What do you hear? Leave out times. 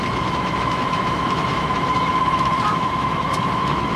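Steady drone of the yacht's twin Chrysler V8 marine engines running underway, heard from inside the cabin.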